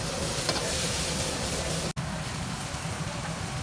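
Commercial gas wok burner burning with a steady low roar under a hot wok, with a hiss of sauce and vegetables sizzling. The sound cuts out for an instant about two seconds in.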